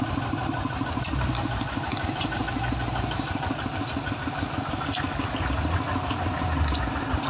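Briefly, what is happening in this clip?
A small engine idling steadily in the background, a low even pulsing hum.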